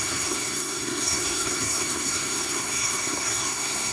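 KitchenAid Artisan stand mixer's motor running steadily, driving its pasta roller attachment as a sheet of pasta dough is rolled through on setting three. A steady motor whine made of several held tones.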